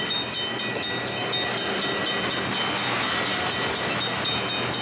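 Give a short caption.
Passenger train running on rails: a steady rolling rumble with fine rapid clicking.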